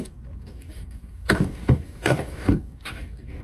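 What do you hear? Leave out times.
A large hardcover book handled on a table: slid out of its cardboard case and set down, with scraping and rubbing of cardboard and board covers and a series of separate knocks and thumps.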